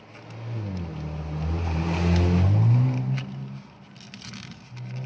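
A motor vehicle's engine passing close by. It grows louder to a peak about two and a half seconds in, with its pitch sliding, then fades away.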